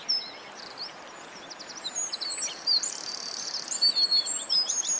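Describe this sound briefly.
Several songbirds singing and chirping over a faint hiss.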